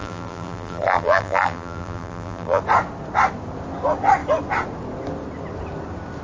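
Staffordshire Bull Terrier barking: about ten short, sharp barks in three quick bursts of three or four, then stopping about five seconds in.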